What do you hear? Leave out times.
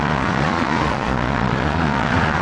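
Empty double-stack well cars of a passing freight train rolling by, wheels and car bodies rattling on the rails.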